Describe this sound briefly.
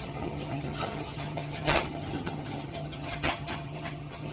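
JCB backhoe loader at work: its diesel engine runs steadily while the bucket knocks and scrapes among rubble and metal roofing sheets, giving a string of sharp metallic clanks and knocks.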